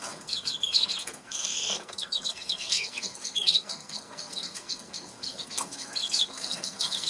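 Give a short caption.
Norwich canaries in a cage: frequent short clicks and wing flutters as the birds hop about and peck at the seed dish, with scattered high chirps.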